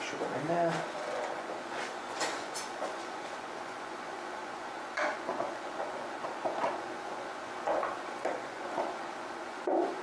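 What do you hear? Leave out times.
Irregular clicks, taps and knocks of a Harley-Davidson V-Rod's air box cover being handled and pressed down onto its grommets.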